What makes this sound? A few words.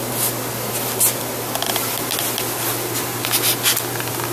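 camera handling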